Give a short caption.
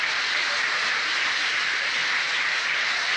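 Live audience applauding steadily after a punchline.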